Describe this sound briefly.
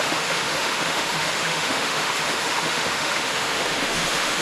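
A small mountain brook running steadily, its water rushing and splashing over rocks and little cascades.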